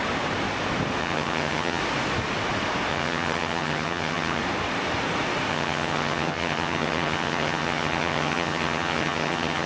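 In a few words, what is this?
dam spillway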